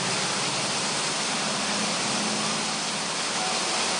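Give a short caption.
A steady, even rushing noise.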